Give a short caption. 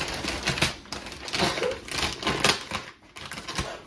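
Plastic wrapping on a parcel crinkling and rustling in a rapid run of crackles as hands pull it open.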